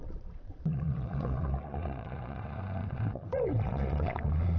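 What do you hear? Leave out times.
Scuba diver breathing through a regulator underwater.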